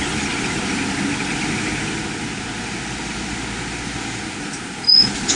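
Steady engine and cab noise inside a Class A motorhome rolling slowly, heard from the cab. A short, sharp high-pitched chirp about four and a half seconds in.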